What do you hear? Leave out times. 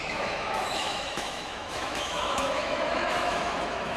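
Busy indoor badminton hall: scattered sharp pops of rackets striking shuttlecocks from several courts over a steady background of players' voices and chatter, echoing in the large hall.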